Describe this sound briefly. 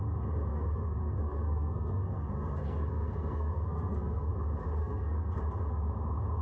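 Steady low rumble and hum from a 1983 Siemens-Duewag U2 light rail car standing still, its onboard equipment running without change.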